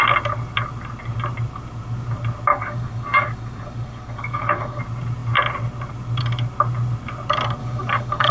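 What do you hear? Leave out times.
Ratchet load binder being cranked tight on a tie-down chain: a long run of irregular ratchet clicks with chain links rattling, over a steady low hum.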